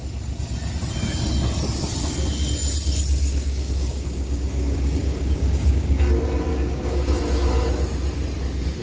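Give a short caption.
A diesel freight locomotive's multi-chime air horn sounds a series of blasts.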